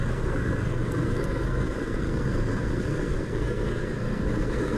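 KTM motorcycle running on the move: a steady engine hum under a continuous rush of noise.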